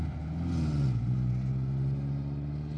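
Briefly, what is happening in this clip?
Pickup truck engine pulling away.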